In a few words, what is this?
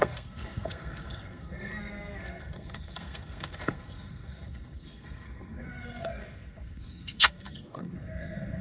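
sheep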